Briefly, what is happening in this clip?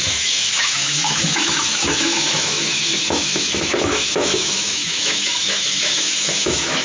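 Bathroom faucet running steadily onto a plastic tub in the sink as it is scrubbed with a sponge and handled in the basin. Water splashes throughout, with scattered small clicks and a few sharper knocks of the tub against the sink.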